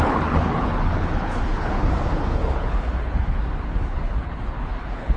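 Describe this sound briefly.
Steady traffic on a wide multi-lane city avenue, with vehicles passing.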